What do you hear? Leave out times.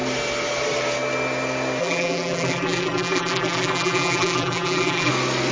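A 1994 Kirby G4 upright vacuum cleaner running steadily, its motor giving a constant whine over a low hum.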